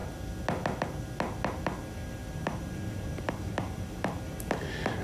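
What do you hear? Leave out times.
Stylus tapping on a tablet's screen during handwriting: about a dozen short, sharp clicks at irregular intervals.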